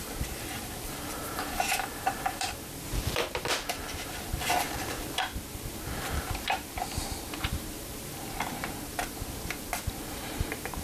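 Irregular small clicks and knocks of hard plastic and a wire spring being handled as the ALS retention spring and parts of a Safariland polymer holster are fitted back in by hand.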